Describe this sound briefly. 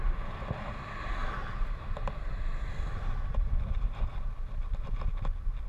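Wind buffeting the microphone of a handlebar-mounted camera on a moving road bicycle, with the tyres rumbling on the tarmac.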